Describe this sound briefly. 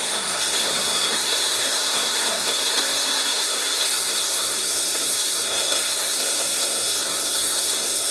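Large vertical band saw running and cutting through logs: a steady, high-pitched noise that holds unbroken.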